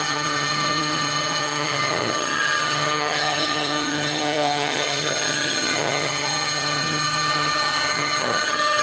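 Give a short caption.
6090 CNC router spindle carving a coin medal with a fine bit: a steady machine whine.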